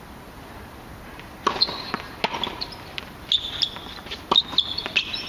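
Sharp, irregular taps of a tennis ball bouncing and being hit on a wet hard court, mixed with short high squeaks of tennis shoes on the damp surface. These start after a quiet first second and a half.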